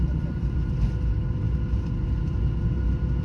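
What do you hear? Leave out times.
A Boeing 737-800's CFM56 jet engine and the airframe rolling on the runway, heard from inside the passenger cabin as a steady low rumble with a faint steady whine on top.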